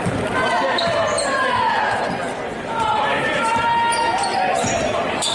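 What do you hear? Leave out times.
Basketball being dribbled on a hardwood gym floor, a series of short bounces, with voices calling out and echoing in the gym.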